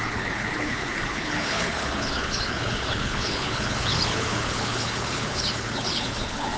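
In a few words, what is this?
electric train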